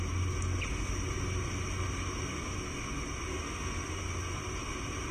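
Room tone: a steady low hum and hiss with a faint high-pitched whine, and a couple of faint ticks about half a second in.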